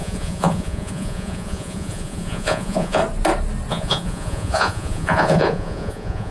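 Spatula stirring a thick tomato and tamarind mixture in a metal frying pan: irregular light knocks and clicks of the spatula against the pan. A quick cluster of clinks near the end as a glass lid is set on the pan.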